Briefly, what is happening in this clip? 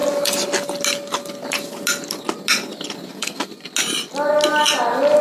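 Metal fork and spoon clinking and scraping against a ceramic plate as batagor is scooped up, in many short sharp clicks.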